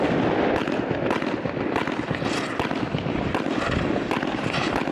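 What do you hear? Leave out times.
Weco 'Grand Slam' firework battery firing.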